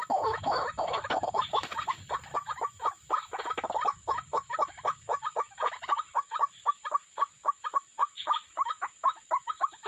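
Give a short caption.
White-breasted waterhens calling.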